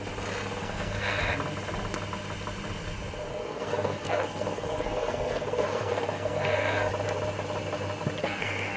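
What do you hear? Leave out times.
Tea glasses, a French press and bowls handled on a table, with scattered clinks and knocks.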